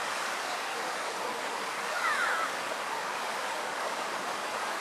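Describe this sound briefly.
Fountain jet spraying into a lake.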